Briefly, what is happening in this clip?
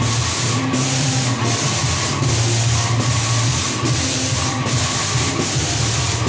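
Wagner 321 airless paint sprayer in use: a steady hiss of paint spraying from the gun.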